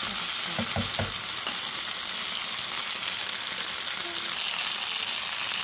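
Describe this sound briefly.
Vienna sausages and vegetables sizzling in a frying pan as they are stir-fried, a steady hiss with a few knocks.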